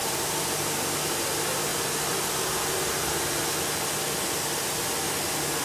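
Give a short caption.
Hitachi Seiki HG630 horizontal machining center running with a steady hum and hiss while its table indexes and its spindle head moves.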